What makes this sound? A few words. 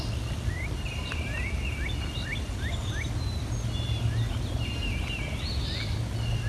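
bird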